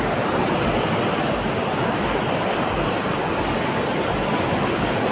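Steady rushing of a fast mountain river running over boulders.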